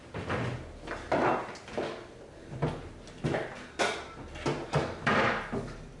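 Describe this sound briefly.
Kitchen cupboard doors and a drawer opening and closing, with repeated knocks and clatters of dishes and utensils.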